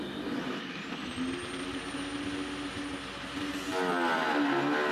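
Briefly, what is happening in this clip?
Light knocks and clicks of wood being handled and set in place against a jig.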